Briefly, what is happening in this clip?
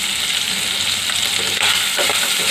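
Chicken liver pieces sizzling steadily in a little oil in a nonstick kadai over low heat, with a few scattered pops.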